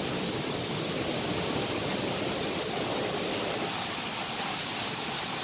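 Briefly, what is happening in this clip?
Flour-mill grain machinery running with grain pouring through it: a loud, steady rushing noise.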